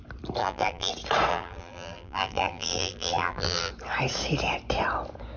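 A woman whispering soft baby-talk, with one sharp click or smack about a second in.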